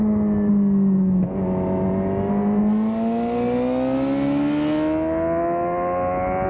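Suzuki GSX-R600's inline-four engine under load through a corner. Its pitch sags slightly for about two seconds, then climbs steadily as the throttle opens on the exit. Wind rush on the microphone runs from about two and a half seconds in to about six.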